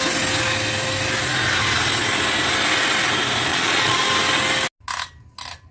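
The coffee roaster's cooling-tray fan running with a steady rush, a wooden paddle scraping over the perforated metal tray. It stops suddenly about four and a half seconds in, and a few sharp clicks follow.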